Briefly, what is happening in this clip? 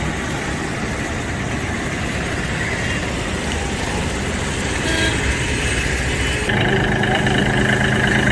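Steady road-traffic noise.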